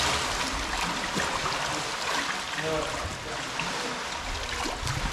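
Shallow lake water sloshing and trickling around people wading through it.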